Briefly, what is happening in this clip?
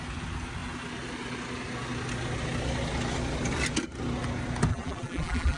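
Semi truck's diesel engine idling steadily.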